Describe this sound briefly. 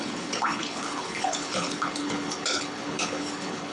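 Metal spoon stirring a watery mix of sourdough starter, salt, sugar and oil in a bowl, the liquid swishing and the spoon clinking against the bowl's sides at irregular moments, to dissolve the salt and sugar.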